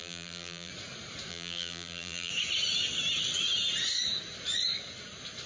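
Red-fan (hawk-headed) parrot giving a rough, high call lasting about two seconds, starting about one and a half seconds in, then a short second call a moment later, over a steady faint hiss.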